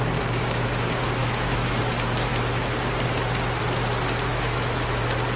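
HO-scale model freight train rolling along the track: a steady rushing rattle of small metal wheels on rail with scattered light clicks, over a steady low hum.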